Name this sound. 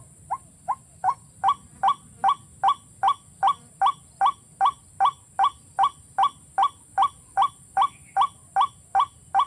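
rail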